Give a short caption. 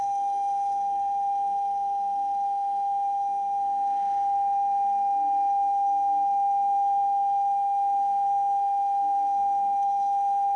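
Broadcast test-card tone, one steady pure tone accompanying a colour-bar test card, heard through the TV set.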